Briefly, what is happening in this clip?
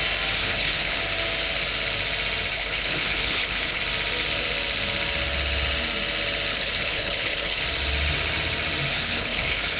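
Salvaged washing machine universal motor running on battery power, belt-driving a small DC motor used as a generator: a faint, steady running hum.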